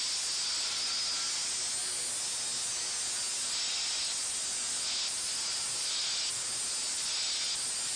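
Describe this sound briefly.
Angle grinder grinding a workpiece clamped in a vise: a loud, steady, high hiss of the disc on the material.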